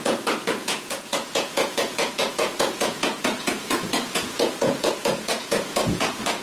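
A knife blade hacking rapidly into a hand-held papaya, about five sharp, even chops a second, scoring the flesh into thin strips to shred it.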